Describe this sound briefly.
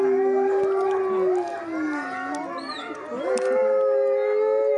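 Several wolfdogs (wolf–dog hybrids) howling together in a chorus: long, overlapping calls that rise and fall in pitch.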